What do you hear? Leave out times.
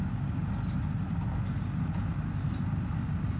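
Sonalika 750 tractor's diesel engine running steadily, driving a Shaktiman square baler that is picking up and baling paddy straw, the baler's machinery running together with the engine.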